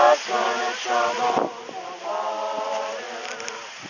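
Church choir singing a cappella: two sung phrases with a short break about halfway through.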